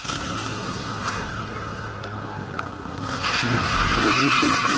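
Snowmobile engine running steadily at low speed. About three and a half seconds in it gets louder as the sled speeds up, with its pitch rising and falling with the throttle and a rushing hiss over it.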